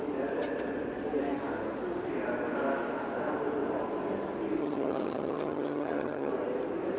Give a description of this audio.
Stop for three days in Budapest. The hungarian language has its very own sound and intonation, none of the known. And it resounds best in the announcement speakers of a train station.